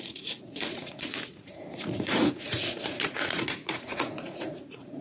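Sheet of origami paper crinkling and crackling as it is folded and creased by hand, a run of crisp little clicks and rustles that dies away for the last second or so.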